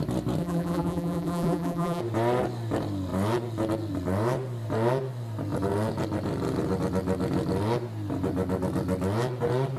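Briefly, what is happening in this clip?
Drag-race car engines revved hard over and over in rising and falling sweeps.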